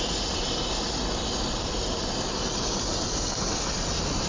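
Steaks sizzling on a hot grill: a steady, even hiss.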